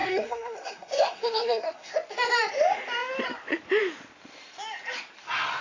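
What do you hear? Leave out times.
Two-year-old toddler laughing hard, a long run of belly laughs one after another.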